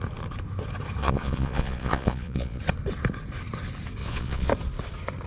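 Footsteps on grass with scattered sharp clicks and knocks of loose stones at a gravel pool edge, over a steady low rumble.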